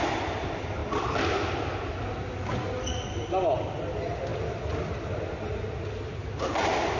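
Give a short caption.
Squash rally.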